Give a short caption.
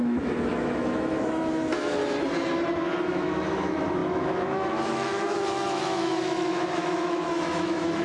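Endurance racing motorcycles running at high revs on the circuit. The engine pitch rises and falls as they pass and change gear, and it shifts abruptly several times.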